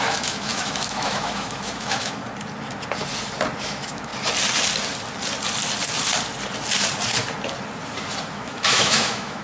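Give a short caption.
Plastic packaging bag crinkling and rustling irregularly as it is handled, with a few sharper clicks among the rustles.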